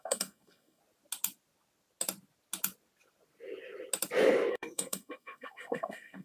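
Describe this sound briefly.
Scattered sharp clicks of a computer keyboard and mouse, a few keystrokes at a time.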